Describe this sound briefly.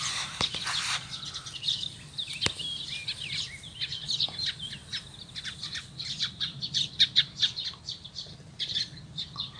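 Small birds chirping in short, high calls, some with quick rising and falling glides, over soft rustling of footsteps on a grassy path.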